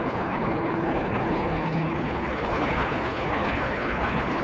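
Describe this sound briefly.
Steady jet airliner engine noise at taxi power, an even rumble and hiss with no distinct events.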